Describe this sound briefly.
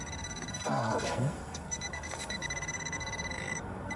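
Metal detector sounding on a buried coin.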